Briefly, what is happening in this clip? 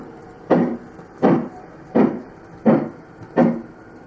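Sound module of a Märklin BR 38 Gauge 1 model steam locomotive playing steam-exhaust chuffs as the train pulls away.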